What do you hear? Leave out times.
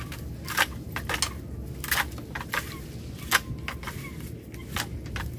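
Drift gill net being hauled into a boat by hand, its weighted line and mesh clattering and jingling in many quick sharp clicks, over a low steady rumble.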